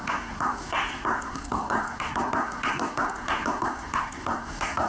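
A massage therapist's hands striking a client's towel-covered leg in rapid percussive massage, making a steady run of slaps about four a second. Some strokes are low and dull, others brighter and higher.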